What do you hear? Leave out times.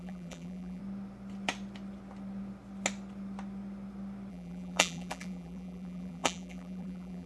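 Hand tools clicking and tapping during engine work, about fourteen sharp isolated clicks at irregular intervals, over a steady low hum.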